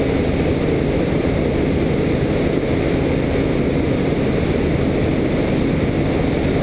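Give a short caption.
Helicopter in flight, its engine and rotor making a steady low drone that does not change.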